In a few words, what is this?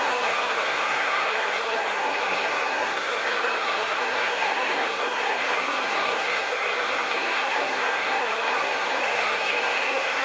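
scrubbing machine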